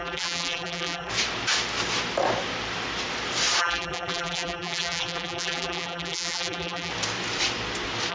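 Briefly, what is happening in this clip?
Small hard objects being handled and set down.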